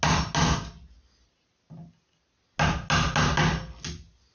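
Sharp knocks of a wood chisel being struck to chop out the latch-plate recess in the edge of a poplar door: three quick strikes, a pause, then a run of about six more.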